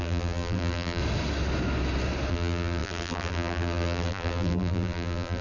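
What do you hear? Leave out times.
Hyundai Robex 140LC-9 excavator running steadily while its bucket tears into and crushes a house's timber roof framing. Splintering cracks and crunching come in repeated bursts.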